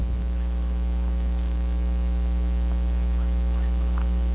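Steady electrical mains hum from the sound system, with a buzz of evenly spaced overtones, getting slightly louder over the span. There are a few faint small clicks.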